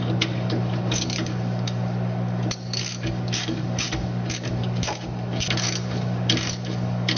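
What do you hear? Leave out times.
Hand ratchet clicking in short runs.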